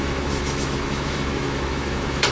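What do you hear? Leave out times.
A steady electrical hum from an office appliance.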